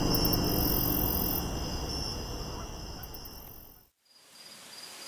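Background nature ambience of crickets and insects chirring steadily, with low noise underneath. It fades out to silence about four seconds in, then a fainter insect ambience fades back in.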